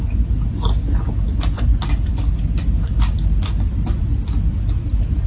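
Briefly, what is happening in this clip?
Close-up chewing of soft golden kiwi fruit slices, with scattered sharp wet clicks, a few of them louder, over a steady low hum.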